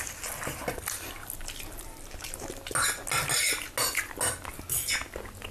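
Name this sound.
cutlery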